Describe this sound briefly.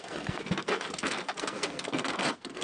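Telescoping metal tent-stove chimney pipe being pulled out and handled: metal sliding and scraping with rapid clicks and clinks, pausing briefly a few times.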